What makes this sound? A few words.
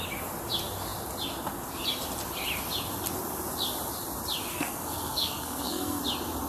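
bird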